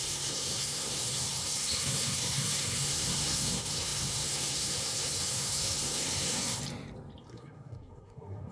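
Commercial sink faucet running a steady stream into a stainless steel basin, the water cloudy with air being purged from the lines after the water heater refill. The faucet is shut off about seven seconds in, and the sound drops away sharply.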